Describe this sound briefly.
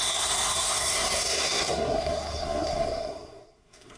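Bandsaw running and cutting through a wooden handle blank, with a steady motor hum under the cutting noise.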